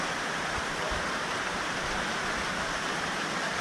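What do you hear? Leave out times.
Heavy rain falling in a steady hiss, with gusts of wind buffeting the microphone in low bumps now and then.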